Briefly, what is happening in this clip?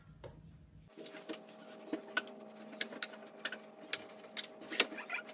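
Potato layer being spread and pressed flat in a buttered frying pan: many light, irregular clicks and taps of utensil and food against the pan.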